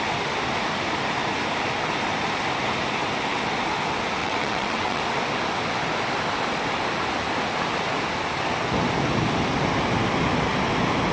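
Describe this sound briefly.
Flood water pouring over the stepped concrete crest of a dam spillway: a steady rush of falling and churning water.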